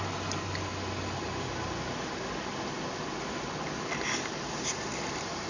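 Heavy rain pouring steadily onto pavement and parked cars. A low steady hum fades out about one and a half seconds in, and a few sharp ticks stand out near the middle and end.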